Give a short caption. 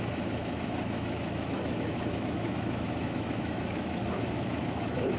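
Steady low outdoor background rumble, like a distant idling engine.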